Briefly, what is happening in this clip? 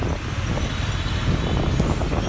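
Road traffic of many motor scooters heard from a moving vehicle among them, with a heavy wind rumble on the microphone.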